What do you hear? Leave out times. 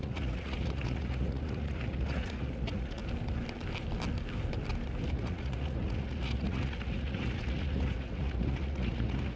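Mountain-bike ride noise on a Scott Scale RC: wind buffets the microphone over the sound of tyres rolling on rough ground and the bike rattling constantly.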